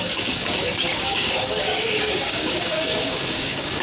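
Flat rice noodles sizzling and hissing in a hot wok over high heat, with a metal spatula scraping and knocking against the wok, sharply about a second in and near the end.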